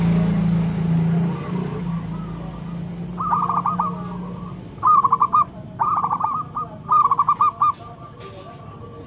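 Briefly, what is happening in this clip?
Zebra dove (perkutut) singing: about six short runs of quick, staccato coo notes, one after another with brief gaps.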